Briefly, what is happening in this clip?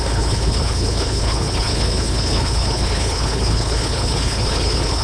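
1992 Toyota 4Runner engine idling steadily with the air conditioning switched on, its A/C system being charged with R-134a refrigerant from a can on the low-side line.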